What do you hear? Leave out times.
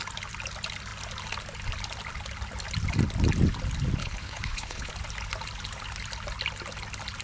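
Water trickling and pouring steadily into a garden koi pond, over a low steady hum.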